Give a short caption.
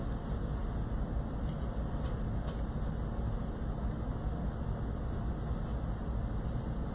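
Steady low room hum with a few faint rustles and crinkles of ribbon and deco mesh being handled.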